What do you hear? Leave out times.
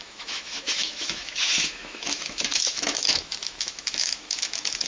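Honeycomb beeswax sheet crackling and rustling under the fingers as it is rolled tightly around a wick, a dense run of small irregular crackles and clicks.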